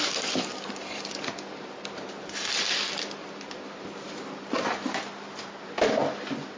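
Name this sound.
bubble wrap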